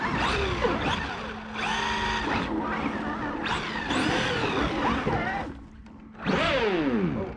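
Electric motors of Traxxas X-Maxx and Maxx RC monster trucks whining as they rev up and down while driving, with a sharp burst of throttle about three-quarters of the way in whose whine falls away quickly as the truck slows.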